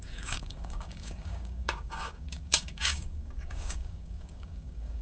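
Short clicks and scrapes of dishes and utensils during a meal, mixed with eating sounds; the sharpest click comes just under two and a half seconds in.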